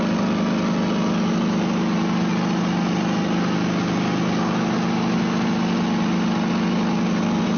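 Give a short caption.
Small aircraft's engine running steadily in flight, heard from inside the cabin: a constant hum with an even hiss of air over it.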